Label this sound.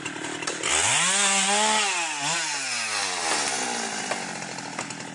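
chainsaw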